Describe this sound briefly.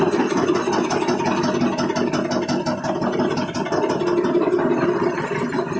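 Electric marble floor grinding machine running with a steady hum as its rotating head grinds the floor.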